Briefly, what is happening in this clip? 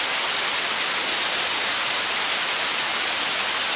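Steady hiss of a cutting torch burning through a rotating steel pipe.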